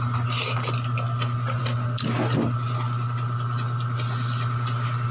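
A steady hum from an electrical appliance in a small room, with a few faint soft clicks about two and a half seconds in.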